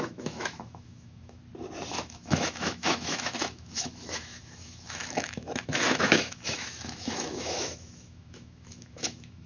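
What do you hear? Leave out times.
Scissors cutting into a shipping box to open it, with tearing and crinkling as the packaging is worked open, in irregular bursts with a few sharp clicks.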